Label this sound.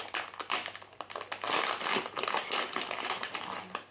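snack wrapper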